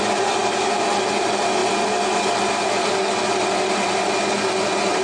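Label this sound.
bubble generator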